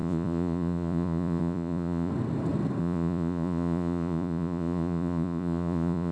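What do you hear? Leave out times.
Steady in-flight cabin noise of a Boeing 737-800: the drone of its CFM56-7B turbofan engines mixed with airflow over the fuselage, heard inside the cabin from a seat over the wing. The sound holds level, with no changes in thrust.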